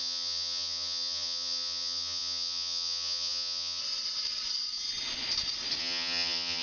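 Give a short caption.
Table-mounted circular saw starting abruptly and running with a steady high whine while it cuts through a bronze bar.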